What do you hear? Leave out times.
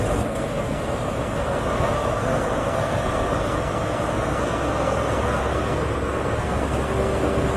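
Class 43 HST diesel train (InterCity 125 power cars with MTU V16 engines) approaching and running past along the platform.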